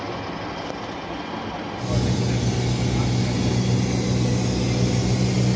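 In-flight noise inside a McDonnell Douglas MD-83 airliner: a steady rush of air and engine noise in the cockpit. About two seconds in it cuts to a louder, steady low drone with a hum, heard in the galley.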